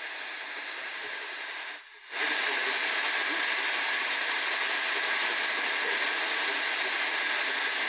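Static hiss from an Eton FR-250 portable radio's speaker on the AM medium wave band, tuned near the top of the dial where a distant station barely comes through. The hiss drops out for a moment just under two seconds in, then comes back louder and steady.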